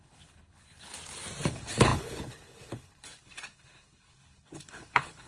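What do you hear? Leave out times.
Unboxing handling noise.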